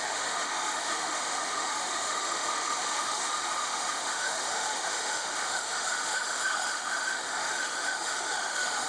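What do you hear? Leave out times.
Metal-cutting band saw running steadily, its blade cutting through rectangular metal tubing.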